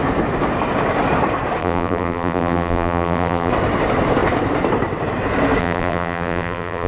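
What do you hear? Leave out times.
WAP-7 electric locomotive and its passenger coaches passing at speed.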